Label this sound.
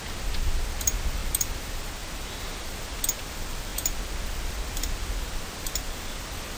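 computer mouse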